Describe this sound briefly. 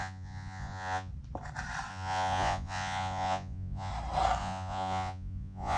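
Chalk pencil scratching across a chalkboard in a run of short writing strokes, each broken off by a brief pause as the tip lifts.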